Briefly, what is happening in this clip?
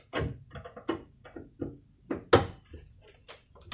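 Irregular clicks and knocks of hand work on a wardrobe with a hanging sliding-door track.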